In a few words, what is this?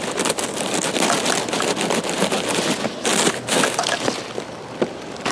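forest litter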